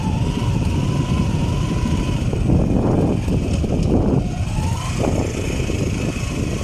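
Motorcycle running on the move, under a dense low rumble of wind and road noise, with a faint wavering whine above it.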